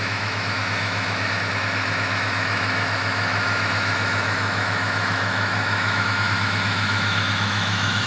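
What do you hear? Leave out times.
CBT 2600 tractor's turbocharged Mercedes-Benz 352 six-cylinder diesel running steadily while pulling a seven-row planter at work.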